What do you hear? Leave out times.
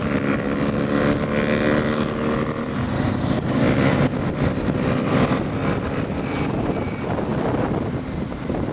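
Motorcycle engine running on the move, its pitch climbing several times as it accelerates and dropping back between, over a constant rush of wind on the microphone.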